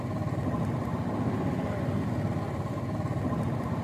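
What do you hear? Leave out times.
Motorbike engine running steadily while riding along a road, with road and wind noise.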